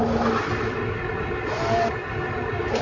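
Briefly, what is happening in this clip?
Huina RC excavator's electric motors and gearboxes whirring as it works.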